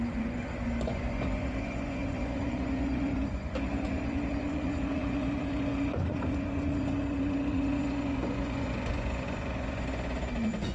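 Mack garbage truck's engine brought up to raised revs to drive the hydraulics of its Leach 2R-III rear-loader packer: a steady running tone that steps up in pitch a couple of times and drops away near the end. A few sharp metallic clanks from the hopper and packer, the loudest about halfway through.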